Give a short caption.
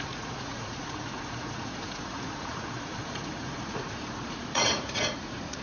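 Frozen potato smileys deep-frying in hot oil in a pan, a steady sizzle, while a wire mesh skimmer stirs them.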